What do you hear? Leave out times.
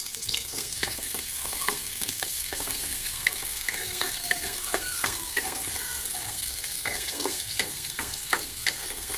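Chopped garlic and onion sizzling in hot oil in a metal wok, sautéing, with a steady hiss. A wooden spatula stirs them, scraping and tapping against the pan in runs of quick taps.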